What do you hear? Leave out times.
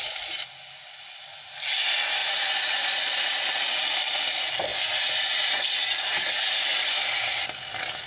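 Chopped garlic and paste sizzling in hot oil in a stainless steel pot, stirred with a silicone spoon.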